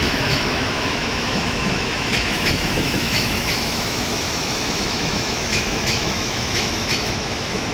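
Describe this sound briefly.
N700A Shinkansen train running into the platform and braking to a stop.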